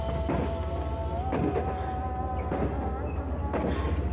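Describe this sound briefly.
Passenger train coaches rolling slowly out of a station.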